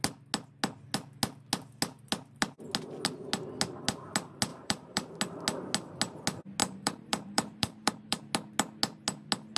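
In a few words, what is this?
hammer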